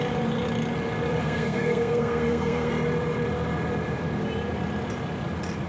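Steady motor drone at a constant pitch over a bed of busy street noise.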